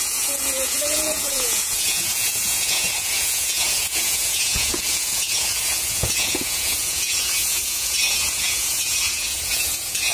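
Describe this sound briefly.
Sliced onions frying in hot oil in a large iron kadai: a loud, steady sizzle as they are stirred with a metal spatula, with a couple of short knocks of the spatula against the pan.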